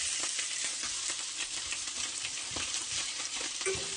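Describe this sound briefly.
Hot oil sizzling and crackling in a frying pan.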